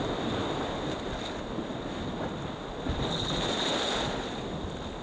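Sea waves washing and splashing against shoreline rocks, with wind buffeting the microphone.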